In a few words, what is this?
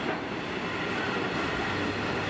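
freight train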